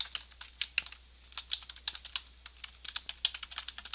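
Typing on a computer keyboard: a quick, uneven run of keystrokes with a brief pause about a second in.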